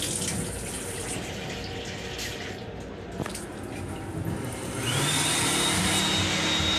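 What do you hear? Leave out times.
Water running briefly from an M7 railcar's sensor faucet.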